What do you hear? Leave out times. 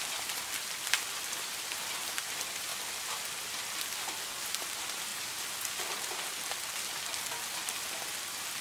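Soft rain falling steadily, an even hiss with scattered individual drop ticks.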